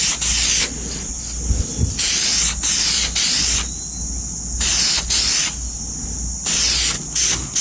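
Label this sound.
spray can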